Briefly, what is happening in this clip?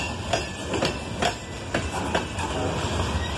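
Covered hopper cars of a freight train rolling past: a steady low rolling noise of steel wheels on rail, with frequent irregular clicks and clacks as the wheels pass over the track.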